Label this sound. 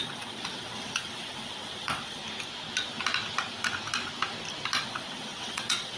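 spoon stirring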